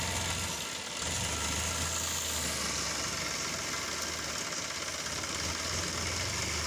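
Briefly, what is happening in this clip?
A 50 hp two-wheel-drive tractor's diesel engine running steadily under load as it pulls a rotary tiller through a flooded field.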